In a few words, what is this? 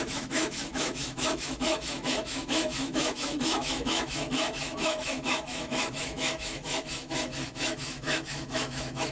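handsaw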